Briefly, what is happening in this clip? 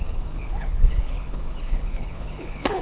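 Tennis ball being struck back and forth in a rally on a grass court.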